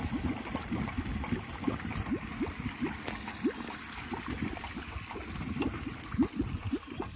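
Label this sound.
wind spinner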